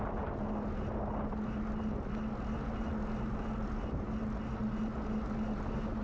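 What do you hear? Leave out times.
Steady rumble of wind and rolling noise on the microphone of a moving bicycle, with a steady low hum.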